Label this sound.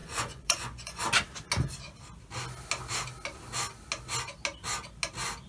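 hand scraper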